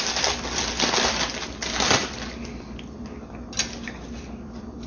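Crunchy chewing of a saltine cracker topped with sardines, loudest and densest in the first two seconds, then settling into quieter chewing. A single sharp click comes about four seconds in.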